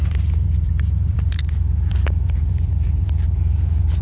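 A 1986 Cadillac Fleetwood Brougham's V8 engine running steadily, heard from inside the cabin as a low, even rumble, with a few light clicks and knocks over it.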